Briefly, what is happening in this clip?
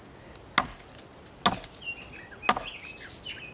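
A hand blade chopping into a dry tree branch.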